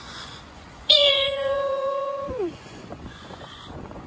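A man's voice doing an engine impression of a Ferrari V10: one long, steady high note held for about a second and a half, then dropping away in pitch.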